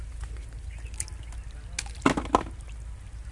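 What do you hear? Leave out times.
Pond water trickling and sloshing as a person wades waist-deep and lifts plastic bottle fish traps out of the water, with scattered small splashes and knocks.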